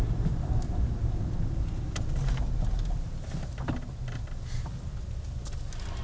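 Mini Cooper driving, heard from inside the cabin: a steady low engine and road rumble that eases off about halfway through, with a few faint clicks.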